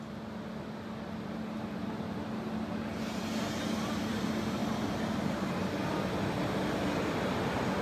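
Electric goods locomotive moving slowly up to a passenger coach to couple on, its steady hum growing louder as it closes in. A hiss joins about three seconds in.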